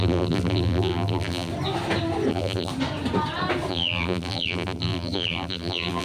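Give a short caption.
Birds calling.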